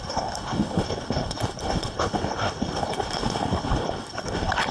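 Footsteps hurrying through dry leaf litter and underbrush, with leaves and twigs rustling and brushing past. A few sharp, loud cracks come close together near the end, like sticks snapping underfoot.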